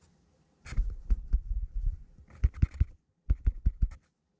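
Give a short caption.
Sharp knocks and clattering from things being handled: two single knocks early.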